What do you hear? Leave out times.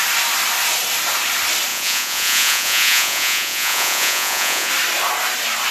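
Handheld shower head spraying lukewarm water onto a wet dog's coat and the tiled floor: a steady hiss that swells and dips as the spray moves over her.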